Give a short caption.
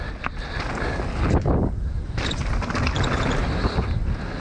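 Mountain bike riding down a rough dirt trail: tyres, chain and suspension rattling under wind buffeting on the action-camera microphone.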